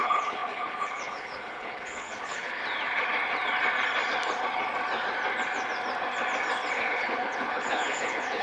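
LNER A2 class steam locomotive 60532 'Blue Peter' approaching out of sight, a steady noise that grows louder from about two seconds in and then holds, just after the last of its whistle fades in the first second. Birds chirp throughout.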